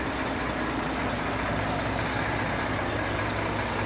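Volvo New FH 540 truck's 13-litre inline-six diesel engine idling steadily.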